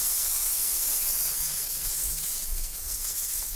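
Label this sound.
water spray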